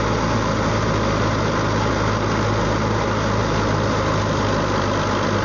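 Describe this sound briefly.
Fiat 640 tractor's four-cylinder diesel engine running steadily under load, driving a wheat thresher, with the thresher's drum and fan whirring as it threshes.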